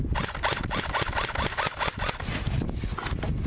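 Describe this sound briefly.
Footsteps and rattling gear of an airsoft player on the move, with heavy rumble of handling on the camera microphone.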